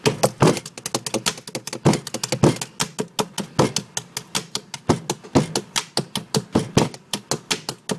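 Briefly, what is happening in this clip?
A drumbeat tapped and knocked out by hand on a hard surface.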